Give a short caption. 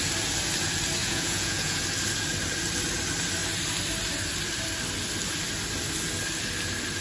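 Shrimp sizzling steadily on an oiled grill pan over high heat.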